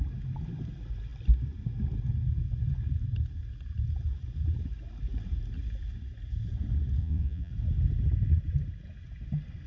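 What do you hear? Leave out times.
Muffled underwater sound picked up by a submerged camera.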